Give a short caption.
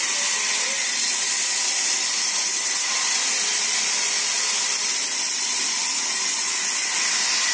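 Large sawmill band saw running steadily as a log is fed through its blade, cutting it into slabs.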